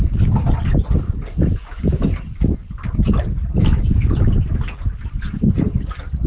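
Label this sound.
wind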